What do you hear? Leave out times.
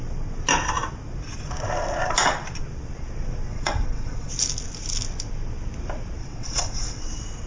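A metal spoon clinks a few times against a metal muffin tray and pot. Between the clinks, hundreds and thousands (sprinkles) rattle as they are shaken out of their container onto the toffee in paper cases, over a steady low hum.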